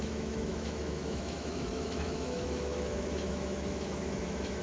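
Long-reach excavator's diesel engine running steadily, heard from inside the operator's cab, as the arm swings the bucket. A few steady whining tones come and go over the engine.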